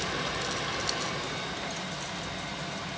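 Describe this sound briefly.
Home drum coffee roaster running with a steady mechanical hum from its motor and fan, with a few faint clicks.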